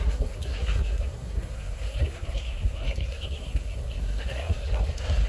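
Ducklings peeping faintly, with a quick run of short chirps about one and a half to two and a half seconds in, over a low rumble.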